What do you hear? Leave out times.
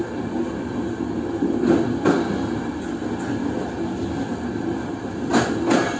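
Passenger train running on the track, heard from on board: a loud, dense rumble of wheels on rails.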